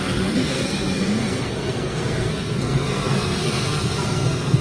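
Steady roar of surf and wind from an exhibit film's soundtrack of waves breaking on rocks, played over the gallery's speakers.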